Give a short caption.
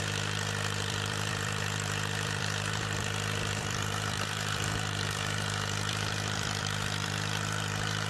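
Small vintage farm tractor's engine running at a steady speed as it drives along, heard from the driver's seat close behind the exhaust stack.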